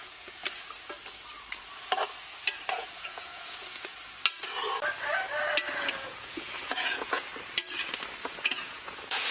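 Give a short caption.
Oil sizzling loudly in a wok as fish sauce and minced garlic fry.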